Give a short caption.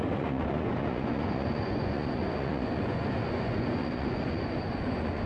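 Freight train of Eas-z open wagons rolling past at speed: a loud, steady rumble and clatter of steel wheels on the rails.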